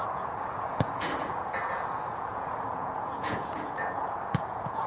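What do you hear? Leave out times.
Football players shouting to each other across an open pitch.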